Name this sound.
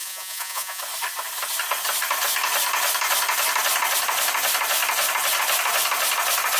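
steam engine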